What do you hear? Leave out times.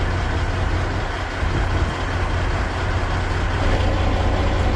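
Kenworth semi truck's diesel engine idling steadily, a deep even hum.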